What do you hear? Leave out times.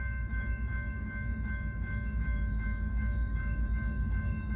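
Railroad grade-crossing bells ringing in a fast, even rhythm while a diesel-hauled freight train approaches and rolls through the crossing.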